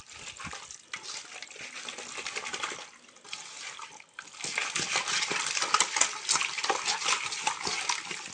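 Hand squeezing and mixing skin-on Muscovy duck pieces in a thick marinade of sour yogurt, spices and mustard oil in a metal pot, the wet mixture squelching. It grows louder about halfway through, with a couple of brief pauses.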